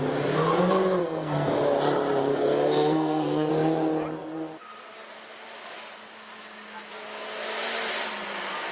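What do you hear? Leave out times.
Mini Cooper S race car's turbocharged four-cylinder engine revving hard, its pitch climbing and dropping again and again through gear changes.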